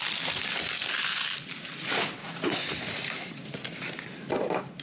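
A thin plastic packaging bag crinkling and crackling loudly for the first second and a half, then quieter scattered crackles and small ticks as fingers pick at the tape sealing a small cardboard box.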